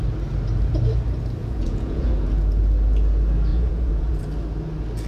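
A low rumble that swells about two and a half seconds in and eases off near the end, with a few faint clicks over it.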